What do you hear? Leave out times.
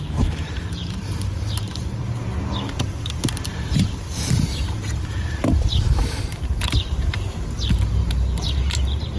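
Scattered small clicks and taps of hands and a plastic spudger working on an opened iPhone while fitting its screen adhesive.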